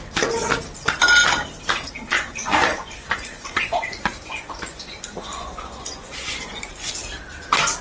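Roti dough slapped by hand between wet palms to shape a thick tikkad: quick, irregular pats. They thin out after about three seconds, then come again briefly near the end.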